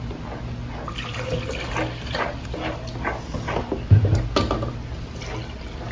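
Broth poured from a glass pitcher into a thick red sauce in a frying pan, with a spoon stirring and slapping through the wet sauce in short irregular strokes.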